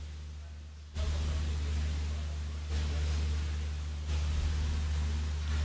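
Steady low electrical hum with broad hiss, the noise of a remote guest's audio line with nobody speaking. The noise dips for about a second and a half, then jumps back up abruptly.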